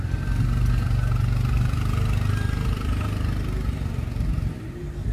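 A motor vehicle's engine running close by, loudest in the first three seconds and then easing off: street traffic passing.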